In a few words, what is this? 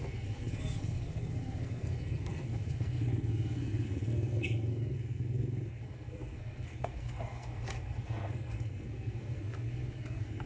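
engine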